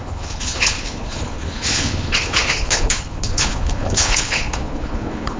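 Scattered, irregular knocks and rattles on a van's bare sheet-metal body and floor, a dozen or so over a few seconds.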